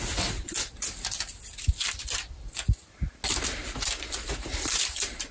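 Quilted bedspread rustling and scratching as a cat pounces and scrabbles after a feather wand toy, with a few soft low thumps.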